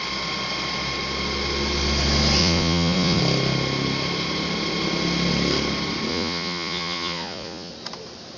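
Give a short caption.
Evercy electric sewing machine running, stitching a zigzag seam through denim.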